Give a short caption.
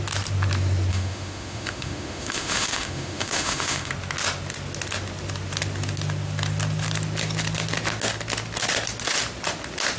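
Dayan + MF8 pentahedron twisty puzzle being turned by hand: irregular clicks and clacks as its plastic layers are twisted past one another.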